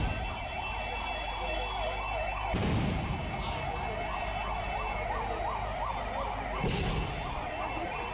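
An emergency vehicle's siren yelps, rising and falling rapidly a few times a second without a break. Aerial firework shells boom three times over it, each blast followed by a short rumble.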